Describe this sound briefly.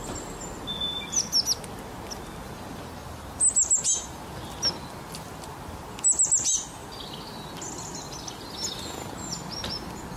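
Small songbirds calling.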